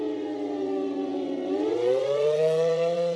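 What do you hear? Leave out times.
Federal Signal SD-10 outdoor warning siren sounding a wail.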